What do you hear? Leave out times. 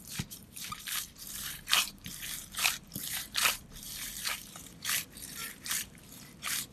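Raw beef mince squelching as a gloved hand squeezes and kneads it in a glass bowl.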